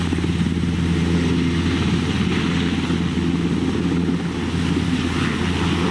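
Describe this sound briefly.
Large helicopter running close by, a steady drone of rotor and turbines while it hovers.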